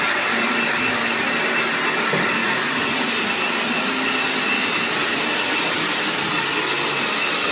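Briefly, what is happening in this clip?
Steady whirring of an electric motor blowing air, with a faint high whine.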